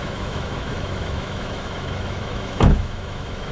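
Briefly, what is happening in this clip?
Land Rover Freelander 2 driving off-road on dirt and sand, heard from beside the front wheel: a steady rumble of engine and tyres.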